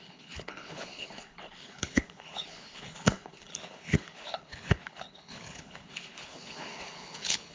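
Large rough-out carving knife slicing chips off a wooden block, with irregular sharp snicks of the blade over light scraping. The loudest cuts fall in the middle of the stretch.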